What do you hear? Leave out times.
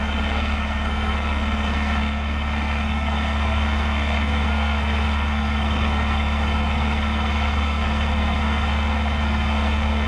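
Alon A2 Aircoupe's Continental C90 flat-four engine and propeller droning steadily in the cockpit.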